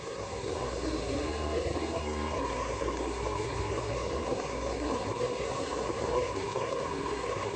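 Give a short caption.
Handheld hair dryer running steadily with a whine over a rush of air, blowing a puppy's coat dry.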